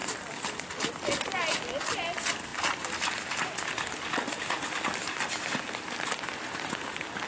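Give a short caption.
Horse cantering a jumping course, its hoofbeats falling as a run of short thuds on the wet arena footing, over steady wind noise on the microphone.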